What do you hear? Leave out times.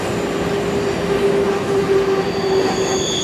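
Freight train cars rolling steadily past with a continuous rumble, their steel wheels squealing against the rails in high, wavering whines that come and go, typical of wheel flanges grinding through a curve.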